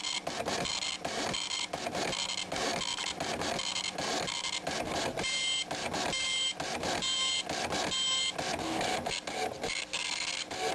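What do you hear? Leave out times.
Citizen GSX-190 9-pin dot matrix printer printing a test page.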